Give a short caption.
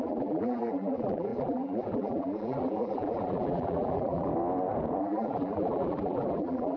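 250-class off-road dirt bike engine under hard riding, its pitch rising and falling over and over as the throttle is worked and gears change, with scattered clicks and knocks.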